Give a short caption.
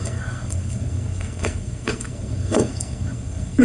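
Eating noises from food being handled and eaten by hand: about nine short, sharp clicks and smacks scattered at irregular intervals, over a faint steady low hum.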